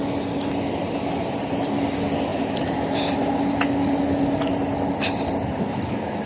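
Steady outdoor street background noise: a low rumble with a constant hum running through it and a few faint clicks.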